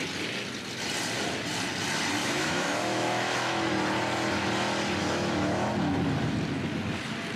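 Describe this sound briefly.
Lifted mud-bog trucks' engines revving hard as they plow through deep mud.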